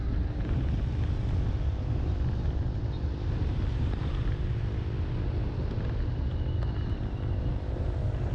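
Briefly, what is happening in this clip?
Steady rumble of a vehicle driving through wet city traffic, with engine hum and wind buffeting the microphone.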